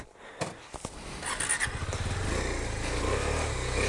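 A KTM Duke 390's single-cylinder engine running as the motorcycle pulls away slowly on a dirt trail. A few faint clicks come first, then the engine comes up about two seconds in and holds steady.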